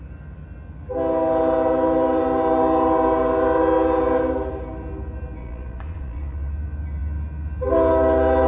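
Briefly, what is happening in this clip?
Union Pacific diesel locomotive's air horn sounding four chords as the train approaches down a street track.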